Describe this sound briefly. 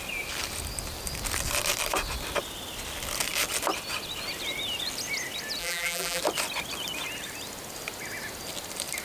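Small knife chopping carrot and raw cabbage on a wooden cutting board: sharp, irregular knocks of the blade hitting the board, with crisp crunching as it cuts through the cabbage leaves.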